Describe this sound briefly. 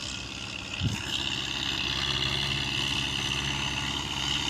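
Diesel farm tractor engine running steadily, getting louder and louder as it draws nearer.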